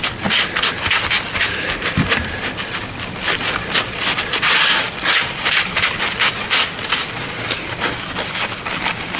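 A folded paper tissue rubbing and dabbing around the base of a glued-down model building, a quick irregular run of short scratchy rustles, with one soft knock about one and a half seconds in.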